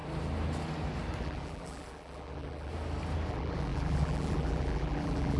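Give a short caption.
Road traffic.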